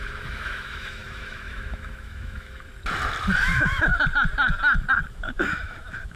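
Canoe paddling on open water: water sloshing around the paddle and hull, with wind rumble on a chest-mounted GoPro. From about three seconds in, a louder run of short pitched sounds repeats about four times a second.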